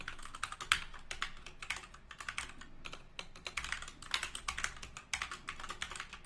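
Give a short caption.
Typing on a computer keyboard.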